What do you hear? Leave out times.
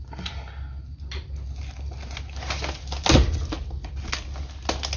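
Plastic shrink wrap on a cardboard box being opened, crackling and crinkling in short irregular bursts.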